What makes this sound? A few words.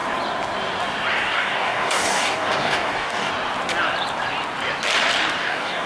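ambience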